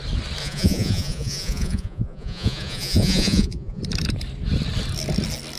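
Spinning reel being cranked while reeling in a hooked fish, its gears and spool whirring in several stretches with short pauses between turns.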